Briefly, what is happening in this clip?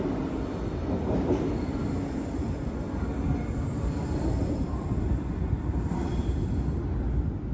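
Sydney Trains Tangara double-deck electric train moving through an underground station.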